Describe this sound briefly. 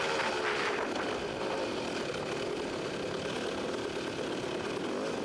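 KTM two-stroke enduro motorcycle engine, close up, revving up and down over and over as the rider works the throttle along a dirt trail.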